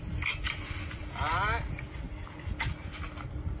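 Pole pruner being worked by its pull cord against a fresh branch: a few sharp clicks and snaps, with a brief voice between them.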